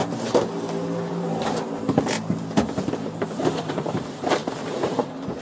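Bumps, scrapes and clothing rustle as a handcuffed man climbs onto the hard plastic rear seat of a police car, over a steady hum from the running car.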